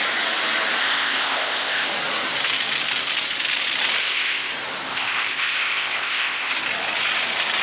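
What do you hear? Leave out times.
An electric floor-scrubbing machine runs with a steady motor hum.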